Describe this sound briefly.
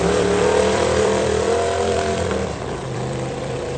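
Demolition derby cars' engines running and revving on a dirt arena, several at once, their pitch rising and falling as the drivers throttle up and back off.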